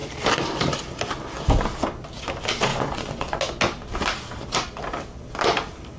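Sheets of printed paper rustling and crackling as they are unfolded and handled: a run of short, irregular crisp crackles, the sharpest about five and a half seconds in.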